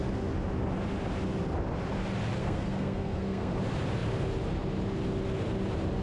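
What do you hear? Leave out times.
Boat's outboard engines running steadily at cruising speed, a constant low hum, with wind buffeting the microphone and water rushing past the hull.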